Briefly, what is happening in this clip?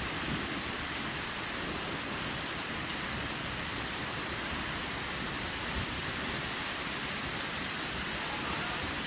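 Heavy rain pouring and muddy floodwater rushing through a street, a steady hiss.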